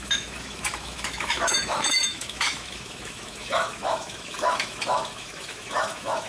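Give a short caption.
Ceramic bowls and dishes being washed by hand in a plastic basin of water: a steady run of short clinks and knocks as they are picked up and set down.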